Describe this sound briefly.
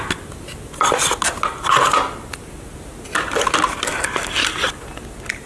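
Hands unpacking a small cardboard box.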